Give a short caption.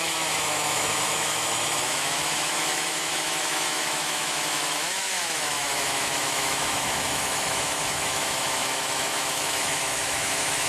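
The RC camera blimp's propeller motors running close to the microphone, a steady buzzing drone.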